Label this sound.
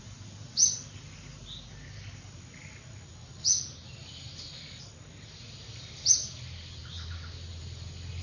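bird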